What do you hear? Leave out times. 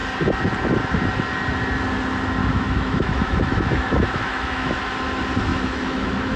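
Diesel engine of a yellow Network Rail on-track maintenance machine running with a steady hum, while wind buffets the microphone in gusts.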